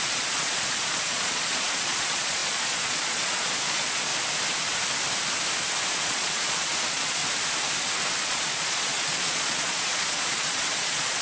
Waterfall/Cascade sounds
This is the sound of a 8 meter waterfall, cascade that is that big but with a high flow of water.
creek, field-recording, nature, stream